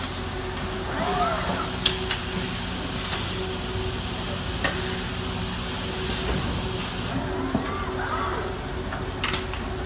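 Compressed air hissing steadily for about six seconds, starting a second or two in, from the pneumatics of an industrial robot cell. Several sharp clicks and a steady machine hum run underneath.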